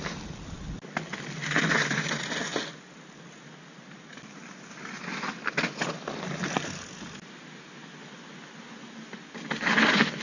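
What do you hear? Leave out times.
Mountain bike riding past on a dirt trail: tyres rolling and crackling over dirt, roots and fallen leaves, swelling in several louder passes as the bike comes close.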